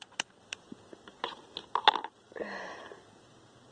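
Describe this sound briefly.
Hands working an orchid plant, its moss and ties on a wooden stake.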